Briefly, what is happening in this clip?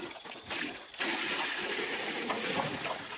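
A group of black piglets eating at a trough: a steady run of small clicks and smacks.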